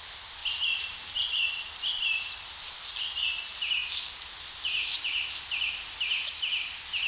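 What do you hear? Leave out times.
A songbird singing short phrases, each a quick run of two to five repeated high notes, with brief pauses between phrases. Underneath is a steady hiss of distant road traffic.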